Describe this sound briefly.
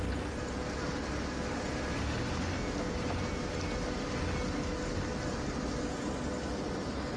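Holmer T4 self-propelled sugar beet harvester running: a steady, loud, deep machine rumble with a constant hum.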